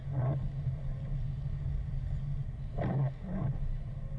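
Steady low drone of a car driving on wet road, heard from inside the cabin, with the windshield wipers swishing across the wet glass: a quick pair of strokes at the start and another about three seconds in.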